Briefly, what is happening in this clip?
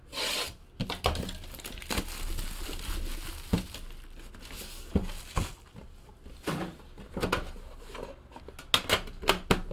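Cardboard card box being handled and opened: irregular rubbing, knocks and clicks of packaging on the table.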